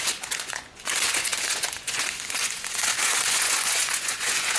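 Small plastic bags of diamond-painting drills crinkling as they are handled. The crinkling drops away for a moment just before a second in, then goes on steadily.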